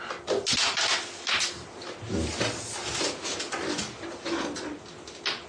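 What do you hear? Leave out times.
Carrom striker and wooden carrom men clicking on the board.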